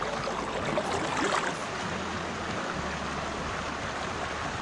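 Small mountain creek running and rippling over rocks in a shallow riffle, a steady rushing wash of water.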